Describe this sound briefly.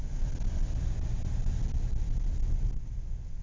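Interior sound of a 1941 Plymouth under way: its flathead straight-six running with tyre and wind noise, heard from inside the cabin.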